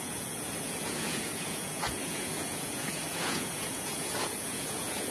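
Steady, high-pitched hiss of a forest insect chorus, with a single sharp click about two seconds in and a few faint ticks later.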